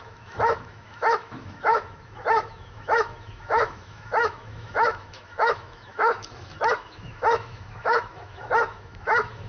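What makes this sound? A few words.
dog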